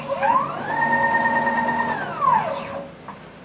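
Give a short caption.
DIY CNC router's gantry jogging on its stepper motors.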